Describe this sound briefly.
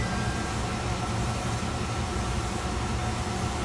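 Chizu Express HOT3500 diesel railcar running along the line, heard from inside at the front: a steady engine and track rumble.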